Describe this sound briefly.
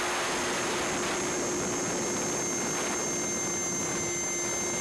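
Electric motor and propeller of a Multiplex EasyStar RC plane, heard loud from a camera strapped to its belly with wind rushing over the microphone.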